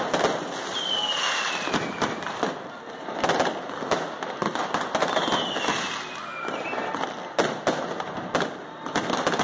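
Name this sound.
fireworks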